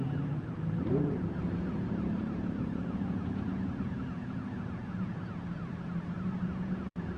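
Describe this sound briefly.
Race car engines running at low revs, steady for long stretches, with the pitch gliding up and down a few times.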